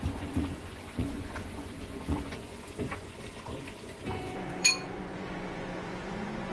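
Soft irregular taps about twice a second as food is handled on a wooden cutting board. Then a steady low hum comes in, with a sharp ringing clink of a metal utensil against a glass bowl about four and a half seconds in and a lighter one near the end.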